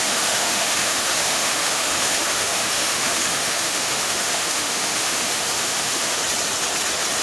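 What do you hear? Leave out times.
A mountain stream running over rocks in small cascades: a steady rush of falling, splashing water.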